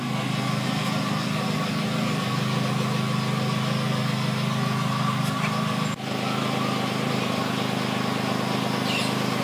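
Perodua Kancil's small engine idling steadily, heard from behind the car, with a brief dip about six and a half seconds in.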